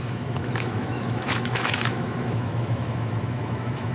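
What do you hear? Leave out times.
Supermarket ambience: a steady low hum of store ventilation and refrigeration.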